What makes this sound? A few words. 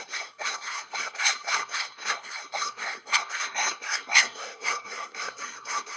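hacksaw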